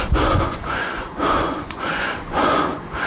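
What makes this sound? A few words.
breathing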